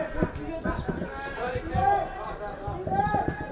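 Men's voices shouting and calling across an open football pitch, the loudest calls about two and three seconds in, with a few short knocks in the first half.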